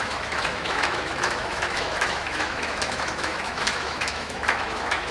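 Audience applauding, a steady dense patter of many hands clapping.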